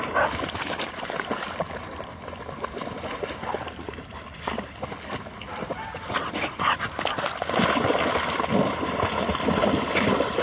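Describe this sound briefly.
Water sloshing and splashing as dogs swim through a pond, with a dog's voice heard at times.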